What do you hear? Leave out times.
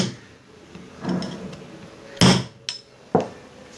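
About eight sharp metal-on-metal knocks at irregular intervals: a steel rod being struck against a bearing inside a Bajaj CT 100 magneto-side engine cover to drive the bearing out.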